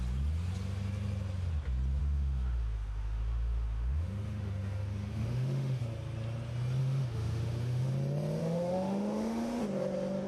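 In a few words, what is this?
car engine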